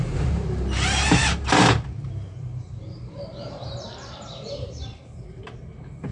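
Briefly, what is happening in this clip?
Cordless drill-driver driving screws into a plastic fan motor cover.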